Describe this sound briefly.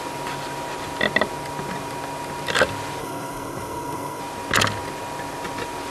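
A handful of short, sharp clicks at irregular intervals.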